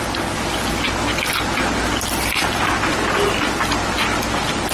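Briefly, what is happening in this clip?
Close-up eating sounds: a spoon tapping and scraping on a ceramic plate, scattered clicks, with soft chewing of a stir-fried rice dish.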